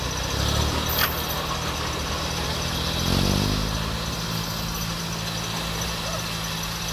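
Diesel engine idling steadily, revving up briefly about three seconds in, with one sharp knock about half a second in.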